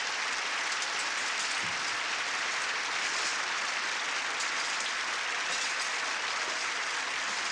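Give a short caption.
Studio audience applauding steadily.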